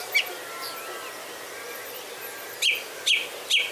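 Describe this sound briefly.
Songbirds singing in a dawn chorus.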